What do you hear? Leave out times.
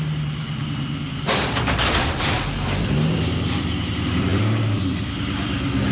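Supercharged Fox-body Mustang's V8 running steadily as the car is driven up and onto an open car trailer.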